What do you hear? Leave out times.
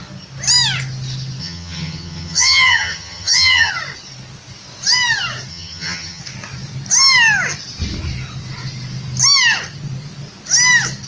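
Weeks-old kitten mewing.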